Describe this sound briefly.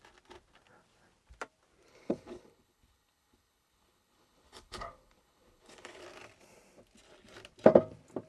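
Kitchen knife cutting a boiled head of cabbage in half on a plastic cutting board: quiet scraping and rubbing.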